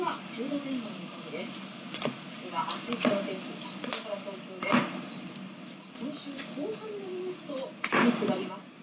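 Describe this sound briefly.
Trading cards being flipped through a stack in the hands: soft sliding with scattered sharp card snaps.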